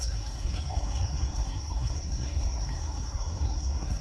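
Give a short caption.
Steady high-pitched insect drone, with many short chirping calls and scattered sharp clicks over a low rumble.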